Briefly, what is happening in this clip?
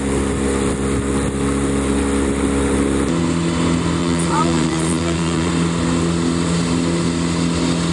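A boat's motor running steadily, heard from on board as a low drone.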